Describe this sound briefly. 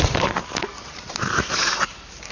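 Handling noise from work on a gas stove's ignition wiring: irregular clusters of clicks and knocks.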